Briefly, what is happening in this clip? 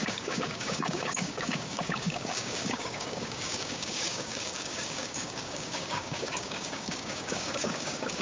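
A dog panting and moving about, with many small clicks and scuffs.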